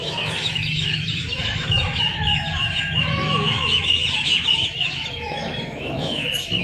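Small birds chirping rapidly and continuously, densest in the middle.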